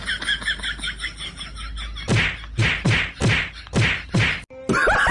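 A hand whacking a man's back or head: six quick blows about half a second apart.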